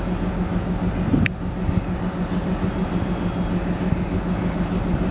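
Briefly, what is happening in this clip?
WDG-4 diesel locomotive, an EMD 16-cylinder two-stroke, running with a steady low engine drone as it approaches.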